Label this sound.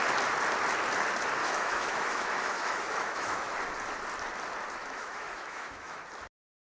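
applause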